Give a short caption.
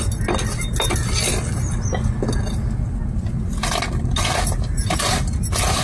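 Glowing wood-fire embers ladled onto an aluminium pot lid to cook the biryani on dum: a metal ladle scrapes and clinks, and lumps of charcoal clatter onto the lid, in several bursts of sharp clinks.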